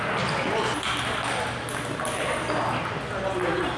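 Celluloid-type table tennis balls clicking irregularly off tables and paddles, a few sharp pings every second, over the chatter of a large hall with many tables in play.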